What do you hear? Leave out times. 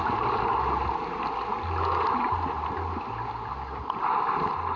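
Muffled underwater bubbling and water rush, heard with the microphone below the surface as swimmers who have jumped in stir the sea. It fades gradually.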